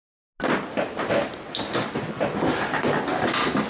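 Silence, then from about half a second in a continuous run of small clattering knocks and clicks over a rustle, like objects being handled and set down.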